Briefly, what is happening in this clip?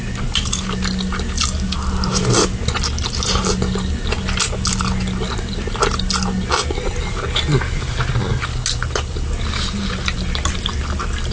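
Close-miked eating: chewing and mouth smacking on chicken dumplings and spicy noodles, with scattered sharp wet clicks. A steady low hum runs underneath.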